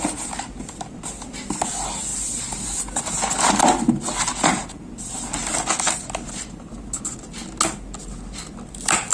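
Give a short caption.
Hands handling a paperboard cookie box, the cardboard rubbing, scraping and crinkling in irregular bursts.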